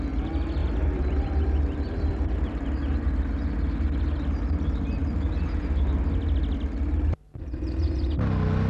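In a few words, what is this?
tractor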